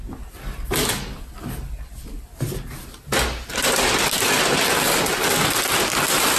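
Plastic packaging crinkling and rustling as it is handled, starting about halfway through and continuing steadily, after a couple of light knocks in the quieter first half.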